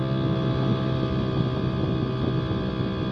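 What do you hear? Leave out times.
Motorboat engine running at a steady pitch.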